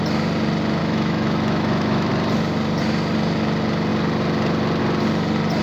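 Home oxygen concentrator running: its compressor gives a steady, even hum over a steady hiss of air. It is shortly after start-up, while the oxygen purity is still climbing toward full level.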